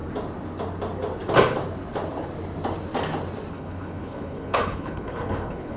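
Chalk tapping and scratching on a chalkboard as equations are written by hand, with a sharp tap about one and a half seconds in and another about four and a half seconds in.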